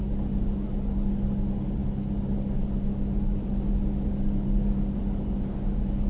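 A steady low hum with a constant tone and a faint hiss underneath, unchanging throughout.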